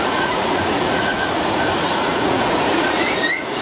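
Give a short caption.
Cement tank wagons of a freight train rolling past, wheels rumbling and clattering on the rails.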